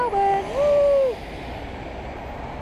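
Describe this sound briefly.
Steady tyre and wind noise from a car driving at road speed.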